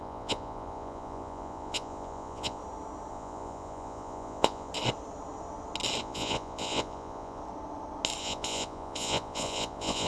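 Electric arc welding with an Amico welder on a metal trike frame. A few single sharp cracks as the arc is struck come first, then runs of short crackling bursts of arc, each well under a second long, in two groups in the second half.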